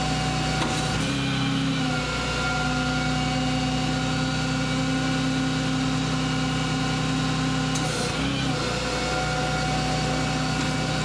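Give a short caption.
Service truck engine running steadily at a raised idle.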